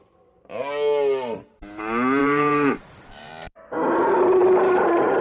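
Cattle mooing, two calls, the second one longer. Just before three and a half seconds in there is a sharp click, and then a rougher, noisier elephant call lasts a couple of seconds.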